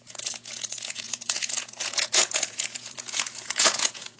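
Foil trading-card pack wrapper crinkling as it is torn open by hand, in irregular crackles with two louder rips, one about halfway through and one near the end.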